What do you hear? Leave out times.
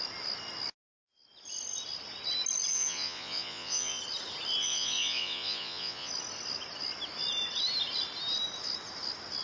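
Insects chirping in a steady, high, evenly pulsing trill.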